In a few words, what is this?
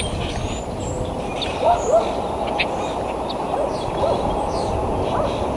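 wind, birds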